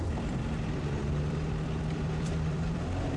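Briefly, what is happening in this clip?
SHERP all-terrain vehicle's Kubota four-cylinder diesel running steadily as the vehicle drives, its engine note rising and falling with the throttle.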